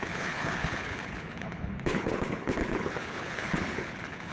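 Aerial fireworks shells bursting: a crackling haze at first, then a sharp bang about two seconds in followed by a quick string of reports and crackles.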